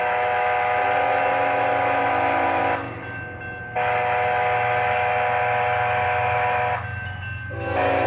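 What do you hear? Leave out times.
Union Pacific diesel locomotive's air horn sounding a series of loud blasts, mostly long with a short one among them: the grade-crossing warning as the train approaches.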